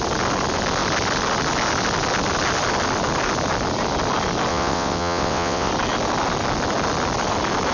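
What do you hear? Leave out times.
Loud, steady cabin noise of a Cessna 172 in level flight: the piston engine and propeller running at a constant setting, mixed with air rushing over the airframe, heard from inside the cockpit.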